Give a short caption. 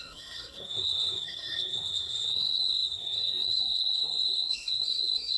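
A high whistle: one wavering tone that slowly climbs in pitch.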